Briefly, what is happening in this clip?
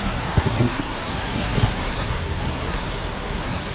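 Heavy rain on a city street, a steady hiss over a low rumble.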